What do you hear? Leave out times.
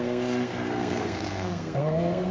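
Modified cars driving out one after another, each engine note rising as it accelerates and falling away as it passes.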